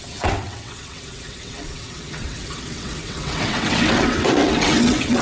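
Hot water running from a kitchen faucet into the sink to melt dumped ice, the flow getting louder in the second half. A single sharp knock comes under half a second in.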